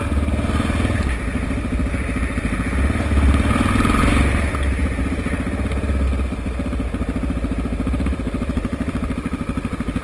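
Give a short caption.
Suzuki DR-Z motorcycle's single-cylinder four-stroke engine running at low speed, its revs rising and falling several times as the bike pulls away and rides on through the bends.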